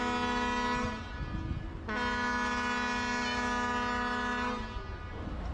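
A boat's horn sounding two long, steady blasts on one note with rich overtones. The first stops about a second in; the second starts about two seconds in and lasts about two and a half seconds.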